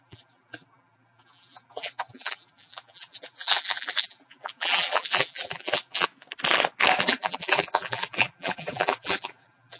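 A trading-card pack wrapper being torn open and crinkled by hand. Scattered crackles start about one and a half seconds in and build into dense crinkling and tearing, loudest about two-thirds of the way through, then stop about a second before the end.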